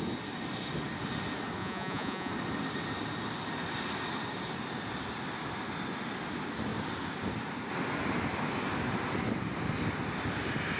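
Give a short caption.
Jet aircraft engines running.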